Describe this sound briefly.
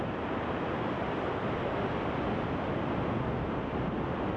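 Steady coastal ambience of surf and wind: an even, unbroken rushing noise that holds the same level throughout.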